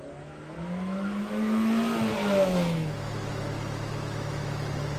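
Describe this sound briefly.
Subaru Sambar truck's small four-cylinder engine revving up.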